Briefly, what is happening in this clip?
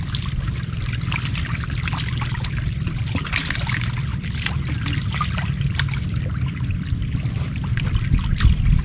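Shallow floodwater running steadily across a dirt road.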